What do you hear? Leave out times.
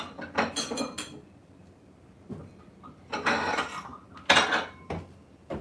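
Dishes clinking and clattering as plates are handled, in several bursts of knocks with quieter pauses between them.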